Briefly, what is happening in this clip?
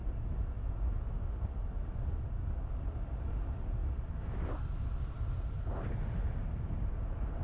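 Wind rushing over the microphone with tyre and road noise from a 3000-watt DIY e-bike at speed, a faint steady motor whine underneath.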